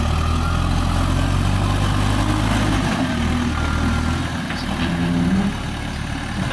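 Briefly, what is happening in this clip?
JCB backhoe loader's diesel engine working under load, revving up and down as the machine carries soil in its front bucket and lifts it to tip into a dump truck.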